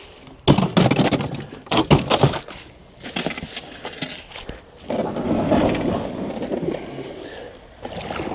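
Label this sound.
boat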